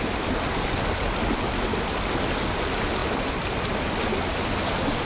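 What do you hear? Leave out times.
Steady rush of running water, an even noise with no breaks or changes in loudness.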